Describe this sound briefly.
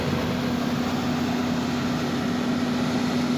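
Volvo EC210B excavator's six-cylinder diesel engine running at a steady speed with a newly fitted Bosch injector in place of a leaking one.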